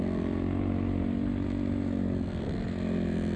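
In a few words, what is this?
motorcycle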